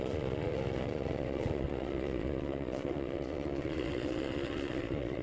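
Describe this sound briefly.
Mini bike's small single-cylinder engine running steadily as the bike rides a dirt trail.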